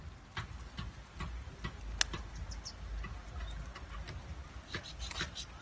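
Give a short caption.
Irregular light clicks and crackles of twigs and leaves as a hooked frog on a line is pulled out through brush, over a low rumble.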